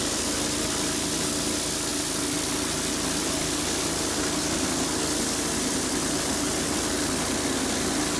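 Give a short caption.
Pressure washer engine running steadily under load, with the hiss of water spraying from a rotary surface cleaner on concrete.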